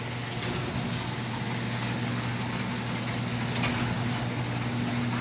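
Electric garage door opener running and raising a sectional garage door: a steady motor hum over the noise of the moving door.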